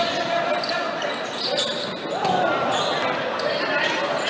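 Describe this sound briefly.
Basketball gym during play: a basketball dribbled on the hardwood court under the steady chatter and shouts of the crowd in a large echoing hall.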